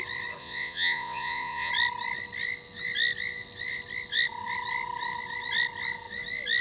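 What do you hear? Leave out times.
Dense chorus of frogs calling: many short chirps repeating rapidly and overlapping at several pitches.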